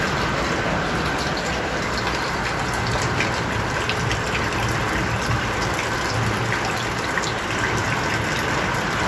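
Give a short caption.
A steady, even rush of water.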